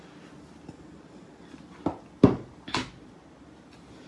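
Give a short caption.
Folded cardboard game board being opened out on a wooden table.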